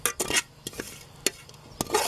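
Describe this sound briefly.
Metal spatula scraping and clanking against a steel wok as stir-fried fish is scooped out onto a leaf.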